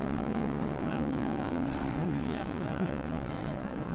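Steady city street noise of vehicle traffic, with people's voices mixed in.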